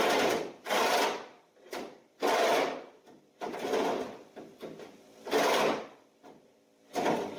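Hand-tool work under the hood: a series of harsh rasping or scraping strokes, each about half a second long, coming irregularly with short pauses between.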